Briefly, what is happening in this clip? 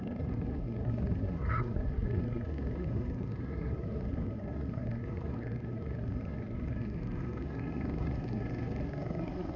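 Small river-crossing boat's engine running steadily at an even speed.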